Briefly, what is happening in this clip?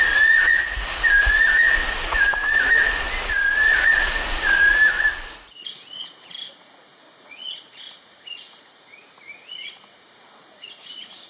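Banded kingfisher calling.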